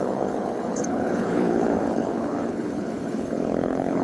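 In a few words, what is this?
motorcycle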